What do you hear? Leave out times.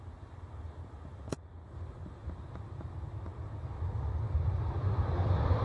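Boeing 737-800's CFM56 jet engines at takeoff thrust during the takeoff roll.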